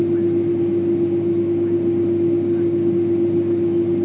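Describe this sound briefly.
Steady cabin drone inside a Boeing 767-300 on the ground with its engines at idle, carrying one strong, unwavering hum note over an even rush of air noise.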